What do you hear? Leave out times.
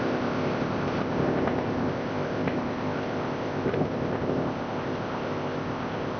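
A car ferry's diesel engines run with a steady drone as black smoke pours from the funnel, mixed with wind buffeting the microphone.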